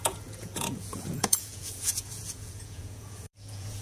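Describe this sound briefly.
Scattered light metallic clicks and knocks of tools and loose engine parts being handled while a motorcycle engine's side cover area is stripped down, over a low steady hum.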